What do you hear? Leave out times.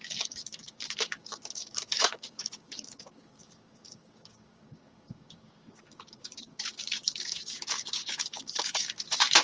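Foil wrappers of Panini Prizm Draft Picks football card packs being crinkled and torn open, with the cards handled, in irregular crackling bursts.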